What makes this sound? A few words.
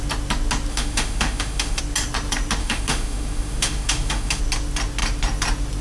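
spatula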